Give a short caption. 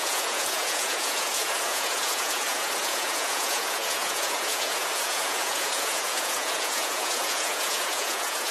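Steady rain falling, a dense even hiss of many small drops.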